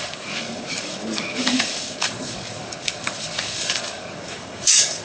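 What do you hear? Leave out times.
Soft rustling of clothing and scattered light clicks and taps as someone gets dressed.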